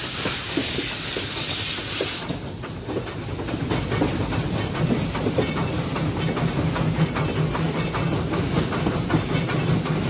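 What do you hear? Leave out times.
Steam locomotive.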